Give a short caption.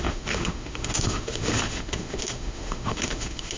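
Hard plastic parts of a Takara MP-11NR Ramjet transforming-robot figure clicking and clacking irregularly as they are handled and folded back into robot mode.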